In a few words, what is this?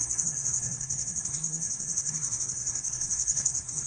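insects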